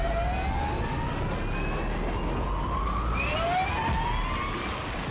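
Whine of an electric car accelerating: several pitches glide upward together over a low rumble, and a second rising sweep begins about three and a half seconds in.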